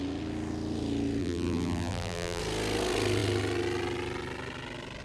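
Twin propeller engines of a Windracers ULTRA cargo drone flying low past overhead. The engine note shifts down in pitch as it passes, loudest about three seconds in, then fading.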